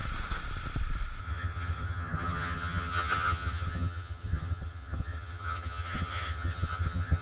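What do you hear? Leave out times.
Skis running over snow on a downhill run.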